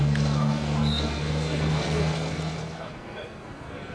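A steady low engine hum that fades away about three seconds in, heard under voices.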